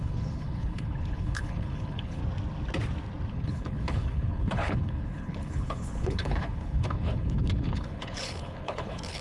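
Water lapping and slapping against the hull of a small fishing boat over a steady low rumble, with scattered small clicks and splashes.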